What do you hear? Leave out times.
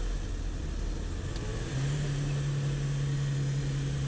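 Chevrolet Chevette 1.6's four-cylinder engine driving the car, heard from inside the cabin. Its note holds steady for long stretches and steps up and down with the gears.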